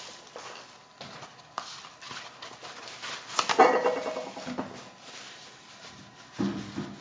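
Scattered knocks and clicks of a plastic personal-blender cup and lid being handled on a countertop, with a short pitched cry about three and a half seconds in, the loudest sound.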